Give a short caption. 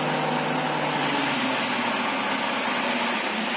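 Diesel engine of a loaded dump truck running while the hydraulic hoist tips the bed, with the rushing hiss of sand sliding and pouring off the raised bed.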